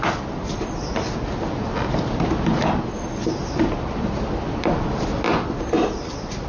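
Plastic airbox lid of a 2003 Volvo V70 being worked down onto the air filter housing, giving about eight irregular plastic knocks and clicks as its tabs are pushed into place.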